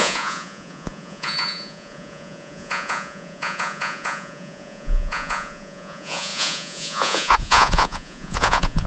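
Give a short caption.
Irregular knocks, thuds and clicks in a small room, bunched into clusters.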